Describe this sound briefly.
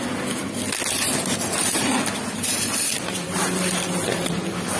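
Paper being handled: light rustling with scattered sharp clicks and crackles as a stiff green paper leaf is fitted around a paper tulip and bound to it.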